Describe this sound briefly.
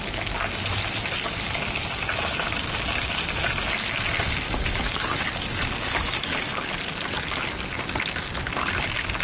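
Breaded chicken pieces deep-frying in hot oil in a small pan: a steady sizzle with a crackle of fine bubbling.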